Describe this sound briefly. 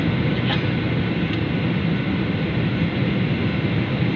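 Steady cabin noise of a Boeing 737 jet airliner in descent: the even rush of its engines and the airflow over the fuselage, heard from inside the cabin.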